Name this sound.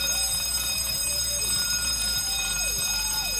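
fire alarm bell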